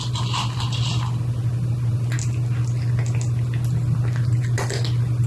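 A cat eating dry kibble: faint, irregular crunching in short bursts, loudest a little past four and a half seconds in.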